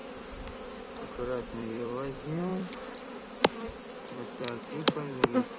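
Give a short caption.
Honeybees buzzing around an open hive: a steady hum, with single bees' buzz rising and falling in pitch as they fly close past. A few sharp clicks stand out over it.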